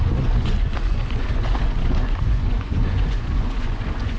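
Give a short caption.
Wind buffeting the microphone of a camera carried on a moving bicycle, a loud low rumble, with many short knocks and rattles from the bike running over a rough trail.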